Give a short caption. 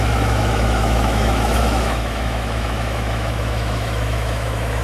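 Heavy diesel engine of a Shantui crawler bulldozer running steadily as it pushes dirt and stone, a loud low hum.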